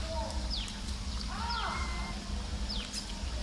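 Outdoor ambience with a bird's short, high call falling sharply in pitch, repeated about once a second. A single rising-and-falling call sounds about halfway through, over a steady low rumble.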